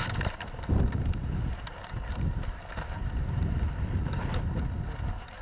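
Dog sled pulled by a team of Siberian huskies over packed snow: a steady low rumble of the runners with wind buffeting the microphone, and scattered clicks and knocks. The rumble builds about half a second in and eases near the end.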